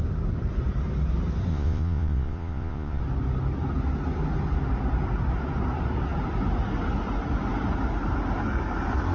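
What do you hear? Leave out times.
Road traffic: several cars pass close by one after another over a steady hum of traffic, each rush of tyre and engine noise dropping away sharply as it goes past.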